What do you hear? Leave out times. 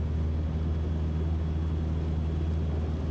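Motorboat engine running steadily at low speed, a constant low drone.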